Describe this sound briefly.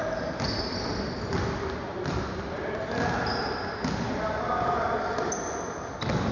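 Live basketball play in an echoing gym hall: players' voices calling out, the ball bouncing on the hardwood floor, and many short, high sneaker squeaks.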